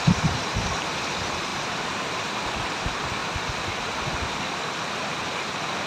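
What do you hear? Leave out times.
A small, shallow moorland brook babbling steadily over stones.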